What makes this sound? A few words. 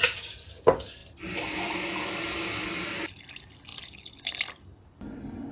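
water tap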